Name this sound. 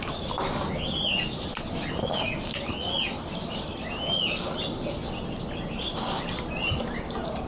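bird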